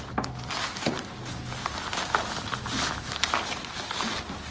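Soft plastic crinkling and fabric rustling as a Salomon 1.5-litre soft hydration bladder is worked into the back pouch of a running vest, with scattered small clicks and scuffs of handling.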